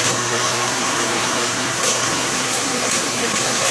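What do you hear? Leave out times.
Steady machinery hum from the running distilling rig.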